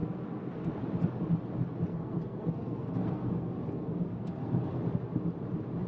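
Steady low rumble of tyres and engine heard from inside a moving car's cabin, a little louder in the middle.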